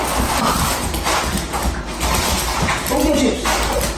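A small dog's claws clicking lightly and irregularly on a hardwood floor.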